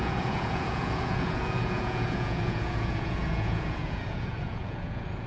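Tractor diesel engine running steadily under load as the tractor drives slowly up a loading ramp onto a truck bed.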